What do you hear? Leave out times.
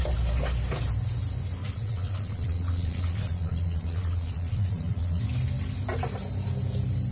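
Tap water running into a stainless steel sink as dishes and metal tongs are rinsed under it.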